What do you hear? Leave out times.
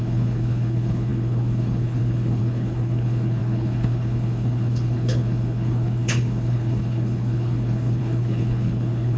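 A steady low hum that holds one pitch and level throughout.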